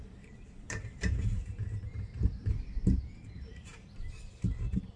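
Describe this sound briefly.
Hand tools working on the steel case of an old battery charger: scattered clicks, knocks and short scrapes of metal as a socket wrench and screwdriver undo its fixings.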